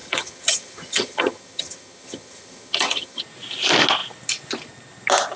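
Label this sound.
screwdriver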